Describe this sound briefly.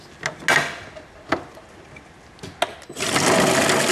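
A few sharp plastic clacks as the clear lid of a commercial food processor is fitted and latched.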